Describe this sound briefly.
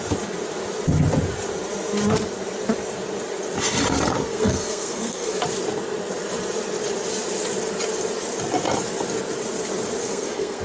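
Honeybee colony in an open wooden hive, buzzing steadily. Over the buzz come a few sharp wooden knocks and clatters from the hive boards being handled and laid over the frames.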